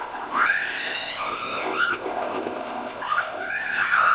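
Children shrieking and shouting with high, sliding cries while water splashes and sloshes in a pool, the cries starting about half a second in and growing louder near the end.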